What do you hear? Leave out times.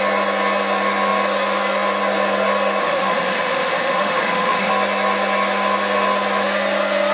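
Foreman TB1835 mini metal lathe running with a steady motor and spindle hum.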